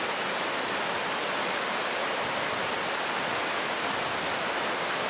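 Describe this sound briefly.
Waterfall cascades and a rushing stream: a steady hiss of falling and tumbling water, broken by three brief fades to silence.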